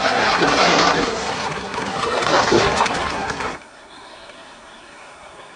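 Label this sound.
rushing noise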